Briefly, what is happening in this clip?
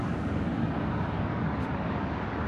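Steady road traffic noise.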